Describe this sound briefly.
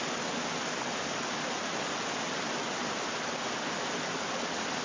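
Small forest stream rushing over rocky cascades: a steady, unbroken rush of water.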